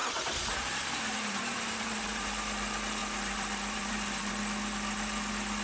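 BMW six-cylinder engine starting and then idling, a steady whine settling in about one and a half seconds in. The car has an intermittent misfire.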